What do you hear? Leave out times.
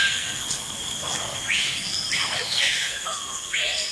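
Tropical forest ambience: a steady high insect hum.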